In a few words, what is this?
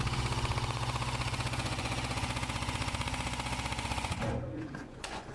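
airsoft gun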